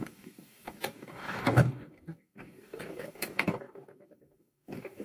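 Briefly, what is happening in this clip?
Drawers of a metal tool chest sliding open and shut, with the tools inside clinking and knocking, in three spells of sliding and sharp knocks.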